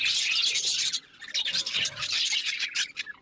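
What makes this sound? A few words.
budgerigar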